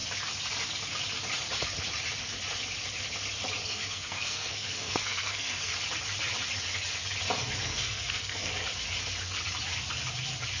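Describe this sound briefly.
Chicken pieces deep-frying in hot oil in a metal wok, a steady sizzle, with a few light knocks of the stirring spoon against the pan.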